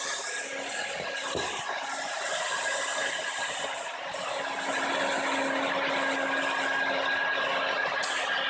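Automatic hot-air welding machine running as it travels along a linoleum floor seam, welding in a rod: the hot-air blower's steady hiss with a steady motor hum and the drive's mechanical running underneath, and one short click about one and a half seconds in.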